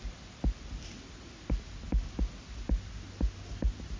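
Stylus tapping and ticking on a tablet's glass screen while handwriting: about nine light, irregular taps, faint.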